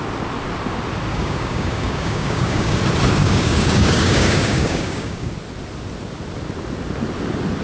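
Waves washing: a steady rush of water that swells to a peak about halfway through and then recedes.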